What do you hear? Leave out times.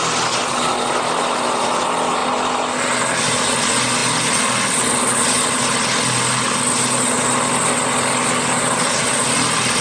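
Steady running noise of a Matisa railway track-maintenance machine as it moves slowly along the track, its diesel engine giving a low hum under a loud, even rush.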